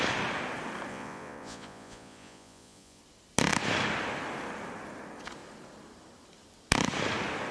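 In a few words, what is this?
fireworks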